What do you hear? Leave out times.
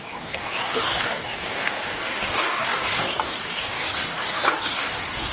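A chorus of many small birds chirping and twittering without a break, over a soft steady rush of water.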